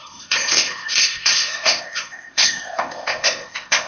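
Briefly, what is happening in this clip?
Metal rods clinking and scraping against the perforated metal side panel of a kitchen rack as their ends are pushed at the holes, about a dozen irregular clicks and knocks. The rod is not yet going into its hole.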